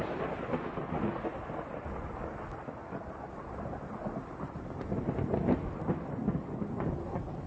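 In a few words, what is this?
thunder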